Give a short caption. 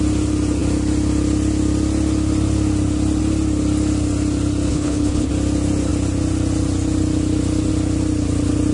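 Quad bike (ATV) engine running at a steady pace.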